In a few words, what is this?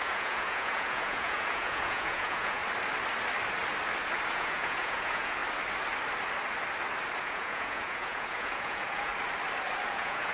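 crowd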